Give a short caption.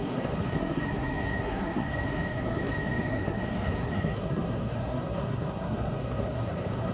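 Steady aircraft engine noise heard from on board.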